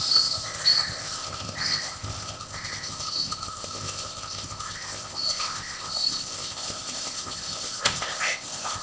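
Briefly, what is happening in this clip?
Thick kootu bubbling as it simmers in a clay pot over a wood fire.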